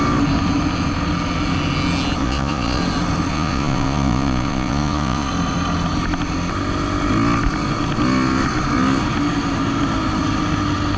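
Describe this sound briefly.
Husqvarna dirt bike engine running while ridden along a gravel road, its pitch rising several times as the throttle is opened and shifted through.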